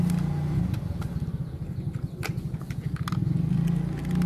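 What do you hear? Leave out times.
Glass marbles clicking and rattling against each other in a plastic toy garbage truck's bin as the truck is handled, in scattered bursts. Under them runs a steady low motor rumble.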